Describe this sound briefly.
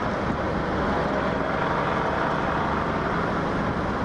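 Cummins 335 (855 cubic inch) inline-six diesel of a 1952 Kenworth CD521 truck running under way through dual 7-inch stacks, mixed with tyre and wind noise.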